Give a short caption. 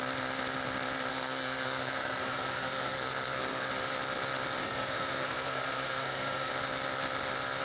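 Motorcycle engine running steadily at cruising speed, a constant whining drone with hardly any change in pitch.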